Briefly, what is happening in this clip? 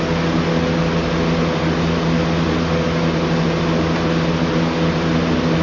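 A steady mechanical hum, a low drone with several constant tones under an even hiss.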